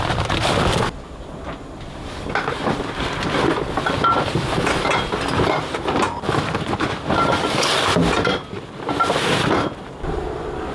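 A large nylon bag holding a packed Takacat inflatable tender is dragged and hauled up through a deck hatch. The fabric rustles and scrapes in repeated loud bouts, with knocks as the bag bumps the hatch and deck.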